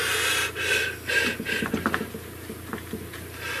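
Bristle brush scrubbing and mixing oil paint on a palette: a series of short, soft scratchy swishes, busiest in the first couple of seconds.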